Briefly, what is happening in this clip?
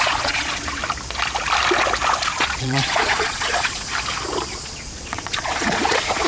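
Hands and forearms squelching and sloshing through thick wet mud and shallow muddy water, with irregular wet splashes and sucking clicks as the mud is dug and scooped by hand while feeling for catfish. A steady high hiss runs underneath.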